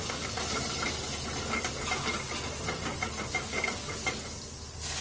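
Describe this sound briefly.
Sablefish fillets searing in hot oil in a skillet over a gas burner, sizzling with many fine spattering crackles.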